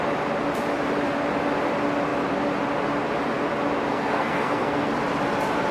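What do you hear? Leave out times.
Steady running noise of a passenger train heard from a carriage doorway as it stands at a platform.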